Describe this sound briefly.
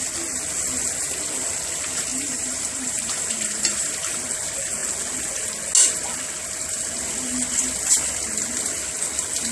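Almond-filled briouat pastries frying in a pan of oil: a steady, quiet sizzle, with a few sharp clicks.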